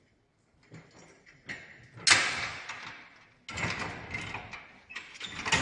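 Small engine being pull-started by hand: about three hard yanks of the starter cord, each followed by a brief rush of noise that dies away. The engine catches and keeps running near the end.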